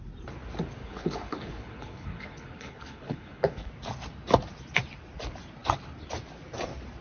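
A knife point stabbing into a raw bull leg on a wooden cutting board: a run of irregular sharp knocks and taps, two of them louder about halfway through.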